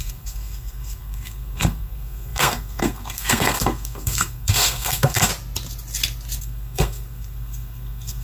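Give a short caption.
A 1992 Fleer Ultra baseball card pack wrapper being torn and crinkled by hand, in irregular clusters of sharp crackling tears. The pack is stubborn and doesn't want to open.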